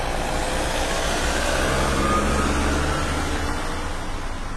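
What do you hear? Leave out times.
A motor vehicle engine running steadily: an even low hum under a constant rush of noise.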